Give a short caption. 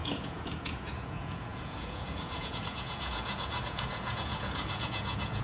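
Stiff brush scrubbing the alcohol-wet logic board around an iPhone 6 SIM card reader.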